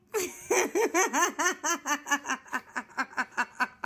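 A person laughing in a long run of quick, high-pitched giggles, about seven a second, slowly sinking in pitch and tailing off near the end.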